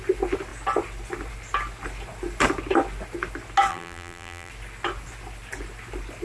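Wooden spoon stirring cut vegetables through a thick masala in a large metal pot, with irregular knocks and scrapes against the pot, a few louder knocks in the middle.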